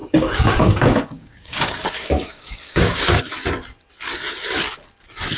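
Clear plastic wrapping crinkling and rustling, with a cardboard box being handled, as a new toaster is lifted out of its packaging and unwrapped. The sound comes in several irregular bursts with some dull handling knocks.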